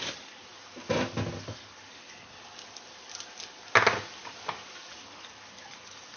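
Scattered clicks and knocks from a plastic handheld wireless microphone being handled as a 9V battery is fitted, with the loudest knock a little over three and a half seconds in.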